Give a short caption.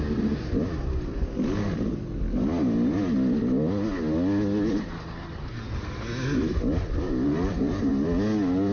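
Yamaha YZ250 two-stroke dirt bike engine, heard from on the bike, revving up and down again and again as the rider opens and closes the throttle along a woods trail, with brief lulls where the throttle is cut.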